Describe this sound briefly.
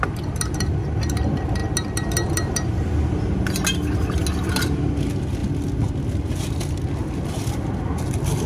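Metal spoon clinking and scraping against a glass measuring jug as Thai milk tea is stirred, in scattered sharp clicks.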